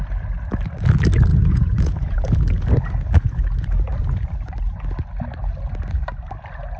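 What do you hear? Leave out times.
Muffled water sloshing and gurgling heard through a phone held underwater, over a steady low rumble and many small clicks.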